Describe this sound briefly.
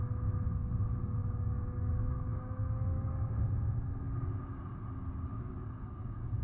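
Motorcycle riding heard from the bike itself: heavy wind rush on the microphone over the engine, whose note slowly rises and drops back several times as it speeds up and shifts.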